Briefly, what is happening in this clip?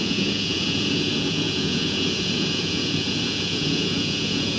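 Electric Automatic Dog Brush running steadily as it brushes out a severe tangle in a dog's coat.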